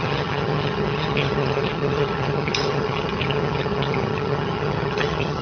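Steady low electrical hum, with faint small clicks and one sharp glassy clink about three seconds in as a glass water jug is picked up to drink from.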